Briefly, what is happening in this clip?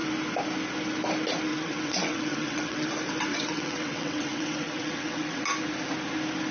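Beaten egg with shrimp frying in hot oil in a non-stick pan: steady sizzling, with a few short sharp pops scattered through it, over a steady low hum.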